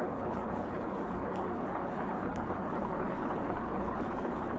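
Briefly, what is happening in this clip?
Saturn V rocket lifting off: the steady, loud roar of its five first-stage F-1 engines, with a deep rumble underneath and a few faint clicks.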